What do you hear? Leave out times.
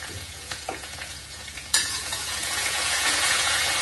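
Whole spices and green chillies frying in hot oil in a kadhai, with a spatula stirring.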